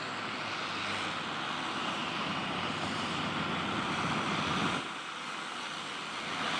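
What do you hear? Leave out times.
Freightliner semi truck's turbocharged diesel engine working hard under full load as it drags a pulling sled, growing steadily louder with two brief dips.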